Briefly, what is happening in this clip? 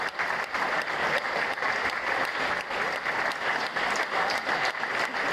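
Sustained applause: many hands clapping in a dense, steady patter.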